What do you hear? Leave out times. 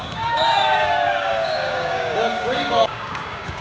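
Indoor volleyball in a large, echoing hall: sharp ball hits and bounces over a constant background of players' calls and onlookers' chatter.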